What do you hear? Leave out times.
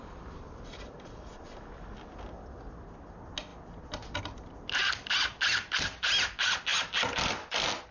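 Cordless power driver driving screws through 1x2 rails into the desk legs.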